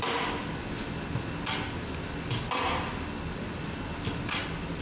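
Sharp clicks or knocks with short ringing tails, a handful of them about a second apart, over a steady low hum. They come from the pneumatic screen-stretching clamps and frame as the air pressure is raised and the mesh tension climbs.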